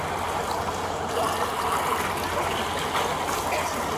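Boat engine running steadily, with a low hum under the rush of water.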